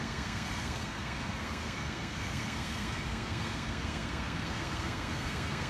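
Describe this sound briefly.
Steady low rumble of city background noise, with no distinct events.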